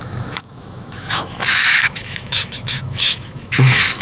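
Short bursts of a person's breath noise inside a car, the loudest about two seconds in, with a sharp click about half a second in.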